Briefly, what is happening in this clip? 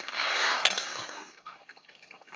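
Water running down an overgrown gully, heard through a phone's microphone: dark runoff leaking from the landfill's drainage ditch.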